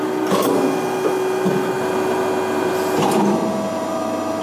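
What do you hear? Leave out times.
Muratec CNC press brake running: a steady machine hum and whine, broken by several sharp clunks.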